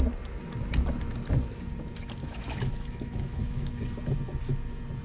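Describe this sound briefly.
Wind rumbling on the microphone and water lapping at a kayak's hull, with scattered small clicks and knocks.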